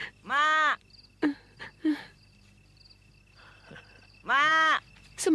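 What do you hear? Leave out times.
People's voices in short bursts of calling and talking.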